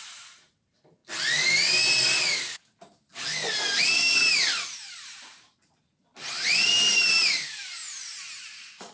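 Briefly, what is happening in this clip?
Handheld electric drill boring into the edge of a wooden board through a doweling jig.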